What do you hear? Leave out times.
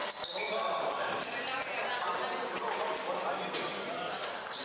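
Table tennis ball bouncing with short clicks between points, under people talking in a large, echoing hall.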